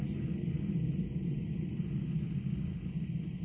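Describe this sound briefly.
Distant rumble of the Shaheen-III's solid-fuel rocket motor as the missile climbs away, a deep noisy roar that slowly fades over the span.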